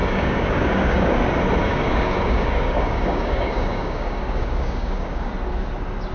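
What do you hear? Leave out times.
Hong Kong MTR Light Rail Phase III light rail vehicle pulling away from a stop and passing close by, its wheels running on the rails with a rising motor hum.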